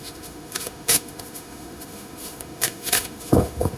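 A deck of cards being shuffled by hand: scattered short card flicks, with a few low thuds near the end.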